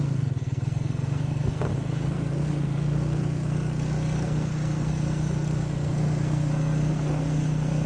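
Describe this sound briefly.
Motorcycle engine running steadily as the bike is ridden.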